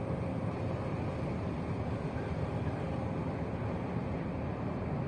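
The Blue Horizon ferry's engines running as the ship moves off: a steady low rumble with a faint steady hum over it.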